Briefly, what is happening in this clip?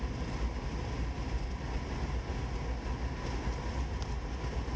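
Steady engine and road noise inside the cabin of a Suzuki Grand Vitara driving at about 55 to 85 km/h, mostly a low rumble with a thin steady whine above it.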